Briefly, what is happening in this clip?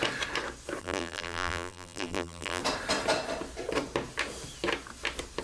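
Light, irregular clicking and clinking of a Sig Sauer MPX .177 pellet belt (plastic links with metal link pieces) handled in the fingers as the pellets in it are pushed down into their seats.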